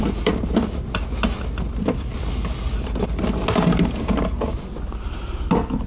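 Hard plastic and rubber air-intake tubing being handled and pulled free from a MINI Cooper's engine bay: scattered light plastic clicks and knocks, with a brief louder clatter a little after three and a half seconds in.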